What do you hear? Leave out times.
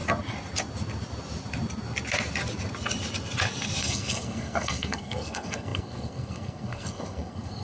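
A sheet of origami paper being folded and creased by hand.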